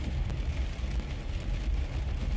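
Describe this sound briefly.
Steady low rumble of a car heard from inside the cabin.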